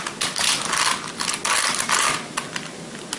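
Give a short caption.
Plastic clicking and clacking of a WitEden Super 3x3x8 cuboid puzzle's layers being turned by hand.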